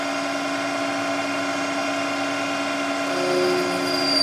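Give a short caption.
CNC lathe with servo drives running, giving a steady whine with many overtones.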